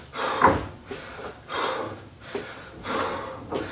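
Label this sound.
breathing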